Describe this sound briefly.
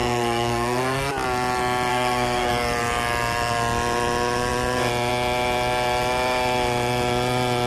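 Stihl 070 two-stroke chainsaw ripping lengthwise through a log, the engine held at a steady pitch under load with a few brief sags.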